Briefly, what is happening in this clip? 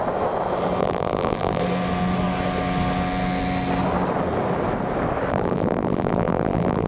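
Small motorboat's engine running steadily at cruising speed, with wind buffeting the microphone.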